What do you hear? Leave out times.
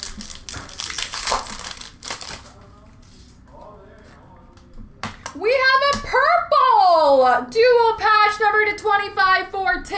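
Crinkling and rustling of trading cards and their plastic packaging being handled.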